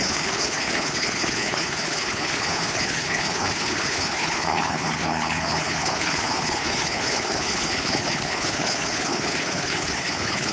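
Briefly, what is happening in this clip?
A Lockheed P-2 Neptune's Wright R-3350 radial piston engine runs steadily with its four-blade propeller turning.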